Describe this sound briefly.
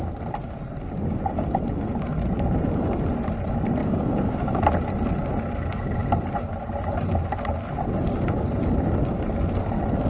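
Wind buffeting the microphone of a camera moving along a gravel path.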